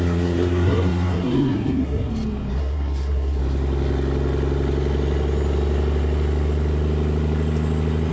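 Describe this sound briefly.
Cabover Peterbilt 362 semi truck's diesel engine pulling a heavy load.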